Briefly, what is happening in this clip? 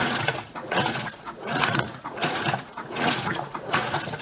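Brastemp BWK15 top-load washing machine agitating.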